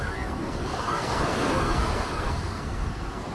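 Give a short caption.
Small waves washing onto a sandy shore.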